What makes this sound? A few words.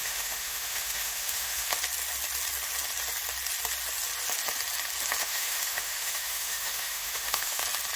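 tap water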